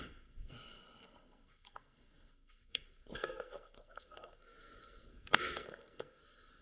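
Sharp clicks and knocks from small parts of a salvaged DVD-drive brushless motor being handled and prised at, the loudest about five seconds in, with low muttering between them.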